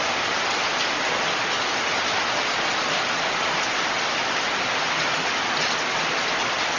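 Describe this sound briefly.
Steady heavy rain falling on broad tree leaves and nearby surfaces, a dense even hiss with scattered sharper drop ticks.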